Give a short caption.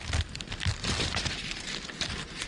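Crumpling, tearing rustle of forest-floor litter as an orange-capped bolete is twisted and pulled up by hand.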